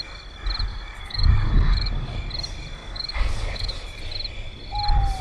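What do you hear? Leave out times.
Crickets chirping in a steady, evenly spaced rhythm, with a few short falling hoot-like calls and a deep rumble underneath that comes and goes.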